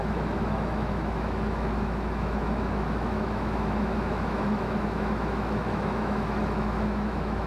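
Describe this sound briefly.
Steady machinery drone with a constant low hum, unchanging in pitch and level throughout.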